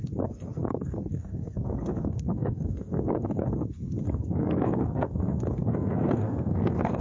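Footsteps crunching on dry, loose dirt with a steady rumble of wind on the phone's microphone, the rumble growing stronger from about halfway through.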